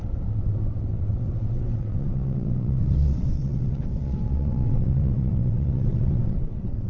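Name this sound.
truck engine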